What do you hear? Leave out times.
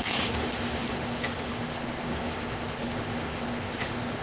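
Folded origami paper being handled and rustling.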